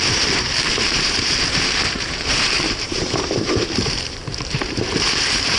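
Bubble wrap and cardboard rustling and crinkling as a wrapped package is handled and pulled out of a cardboard box, with many small crackles throughout.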